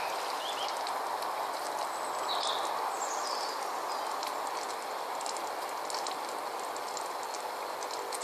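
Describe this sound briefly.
Water trickling and splashing steadily over the pebbles of a stone-bowl garden fountain. Birds chirp briefly a few times.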